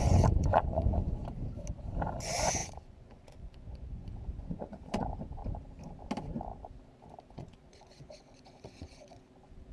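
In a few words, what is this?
outboard motor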